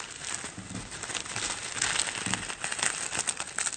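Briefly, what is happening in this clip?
Dry sheets of roasted seasoned laver (gim) being crumpled and crushed by hand.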